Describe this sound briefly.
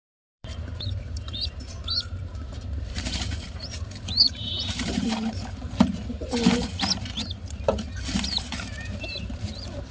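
Pigeon squab begging while its parent feeds it beak-to-beak: many short, thin, high squeaks and peeps, mixed with repeated rustles and wing-flapping as it pushes into the adult's beak.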